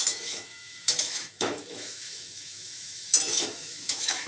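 Metal spatula scraping and stirring chopped tomatoes in a steel kadai over a steady sizzle, in a handful of strokes, the loudest about a second in and about three and a half seconds in. The tomatoes are being stirred until they give off their juice.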